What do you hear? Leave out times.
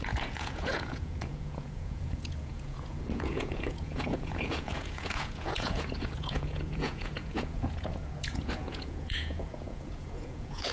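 Close-miked chewing of raw salad leaves, lettuce and purple cabbage, with sharp irregular crunches throughout.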